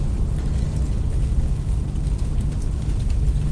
Berlin Bürknerstr., backyard window - light ice rain
late night in February, a light ice rain begins
(Sony PCM D50, DPA4060)